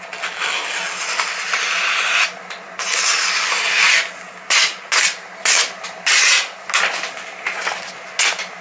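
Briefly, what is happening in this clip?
Freshly sharpened kitchen knife slicing through a sheet of printed paper, a paper test of its edge. Two longer slicing hisses come first.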